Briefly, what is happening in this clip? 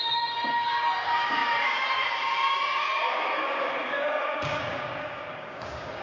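Voices shouting and calling out, echoing in a large sports hall during a volleyball rally.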